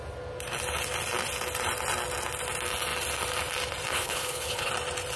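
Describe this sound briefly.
Stick (arc) welding with a Power Fist 110 inverter arc welder: the arc crackles and sizzles steadily.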